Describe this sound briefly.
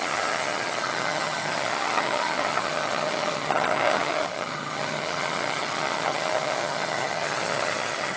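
Liebherr 906 crawler excavator's diesel engine running steadily under digging work.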